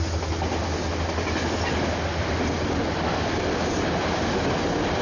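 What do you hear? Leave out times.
Metro-North train passing the station, its running noise loud and steady throughout.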